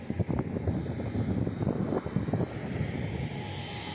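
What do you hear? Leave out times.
Twin-engine widebody jet airliner landing.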